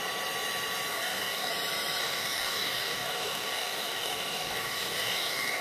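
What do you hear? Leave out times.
Handheld hair dryer running steadily with a high-pitched motor whine, drying lace glue at the hairline.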